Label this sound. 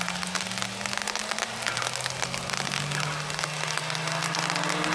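car engine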